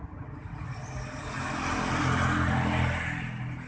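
A motor vehicle passing close by out of sight, its engine rising to a peak about two to three seconds in and then fading.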